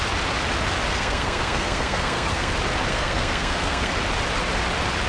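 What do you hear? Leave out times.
Lotus race car at speed on a circuit: a heavy, steady rush of wind and road noise.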